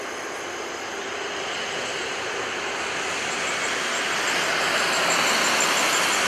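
Distant jet engine noise from a Garuda Indonesia Airbus A330 airliner rolling along the runway: a steady rushing rumble that grows gradually louder.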